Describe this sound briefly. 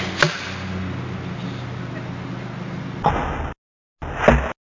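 Arrows striking a bag archery target: about six sharp hits, some in close pairs.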